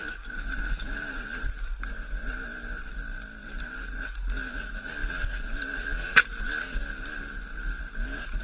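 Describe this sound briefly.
Enduro dirt bike engine running under load on a rocky trail, revving up and down as the rider works the throttle, with knocks from the rough ground.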